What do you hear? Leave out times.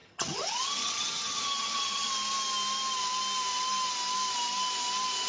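Air-powered die grinder with a green abrasive disc, cleaning rust and dirt off cast iron.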